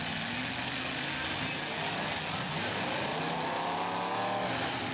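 Demolition derby cars' engines running together in a loud, dense din, with one engine revving up about three seconds in, rising in pitch and then falling off near the end.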